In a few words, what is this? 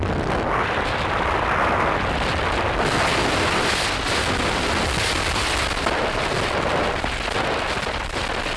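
wind noise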